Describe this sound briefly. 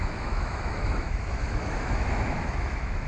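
Small waves breaking and washing up a sand beach, with wind buffeting the microphone as a steady low rumble.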